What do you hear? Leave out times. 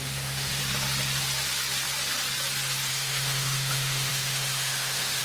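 Thin waterfall splashing into its rock pool, heard as a faint, steady hiss.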